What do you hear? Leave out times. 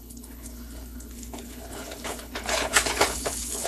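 Pancakes sizzling in a nonstick frying pan.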